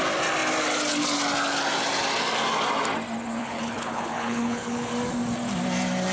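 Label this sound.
race car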